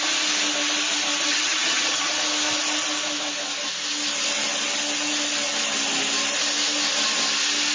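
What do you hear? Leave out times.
A sanding disc on an angle grinder spins up and runs steadily against a wooden disc.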